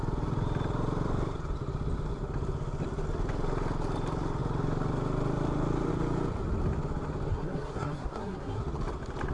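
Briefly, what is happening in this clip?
KTM RC 200's single-cylinder engine running as the bike is ridden slowly along a street, its level swelling and dipping a little.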